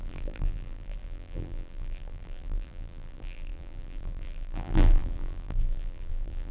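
Small scattered clicks and handling noises from hands working yarn and a crochet hook, with one louder knock about four and a half seconds in.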